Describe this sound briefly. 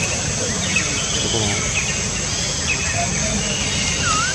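Outdoor nature ambience.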